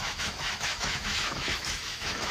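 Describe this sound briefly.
Soft brown mitt rubbed briskly back and forth over a bare forearm, spreading body lotion.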